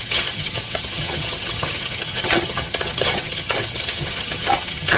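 Fried rice with crab sizzling in a hot wok while a wooden spatula stirs and scrapes through it, making a steady sizzle broken by short scrapes. A louder clack comes just before the end.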